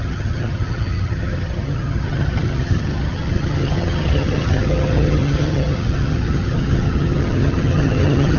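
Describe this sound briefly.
City street traffic: vehicle engines running with a steady low rumble under an even wash of road noise.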